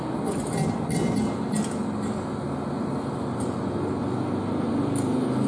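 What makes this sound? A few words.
hum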